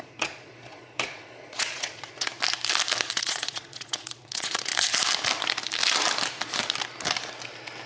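Shiny plastic wrapper of a trading-card pack being opened and crumpled in the hands: a few sharp clicks at first, then dense crinkling and crackling from about one and a half seconds in, loudest in the middle and easing off near the end.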